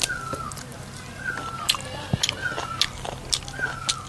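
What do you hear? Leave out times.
Close-up chewing and crunching of crisp food.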